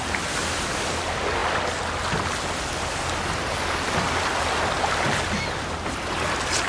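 Steady seaside ambience of wind and waves, with a low steady hum underneath.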